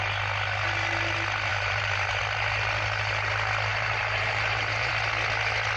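Tractor's diesel engine running steadily under load while it pulls a disc harrow through tilled soil.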